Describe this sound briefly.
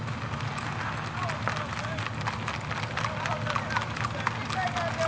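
Hooves of several horses clattering on a paved road as riders go by, with people's voices calling out over a steady low hum.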